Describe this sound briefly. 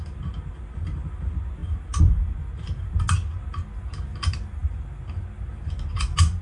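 Benelli M4 shotgun's shell latch and spring being fitted by hand into the receiver: irregular small metallic clicks and taps over a low handling rumble.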